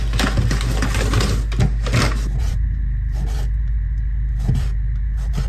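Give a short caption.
Cleaver slicing raw chicken on a plastic cutting board.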